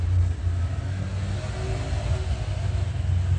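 Electric hand mixer running at full speed with a steady low hum, its beaters whipping cream in a bowl.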